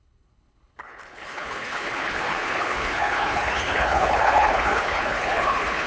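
About a second of near silence, then audience applause breaks out suddenly and swells to a steady level, with a few cheers rising above it.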